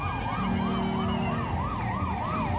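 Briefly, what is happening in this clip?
Vehicle siren in a fast yelp.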